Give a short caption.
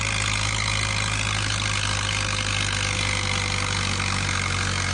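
Farm tractor's diesel engine running steadily as the tractor drives along, with a deep, even drone and a few brief dips in level.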